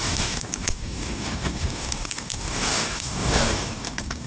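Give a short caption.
Small wood campfire crackling, with irregular sharp pops and snaps and a few softer rushes of noise in between.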